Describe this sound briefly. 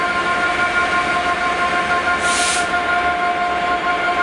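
Trains running at a station: a steady multi-tone drone of diesel and traction machinery from a Class 66 diesel freight locomotive and passenger multiple units. One whine rises slowly in pitch as a unit pulls away.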